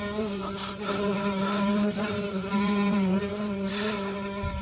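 A flying insect buzzing: a steady hum on one pitch that swells and fades as it moves about, loudest around one and a half to two and a half seconds in. A brief rustle of bedding about three and a half seconds in.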